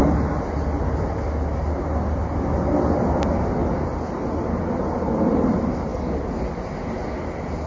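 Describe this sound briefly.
Steady low rumbling background noise with no distinct events, swelling slightly now and then.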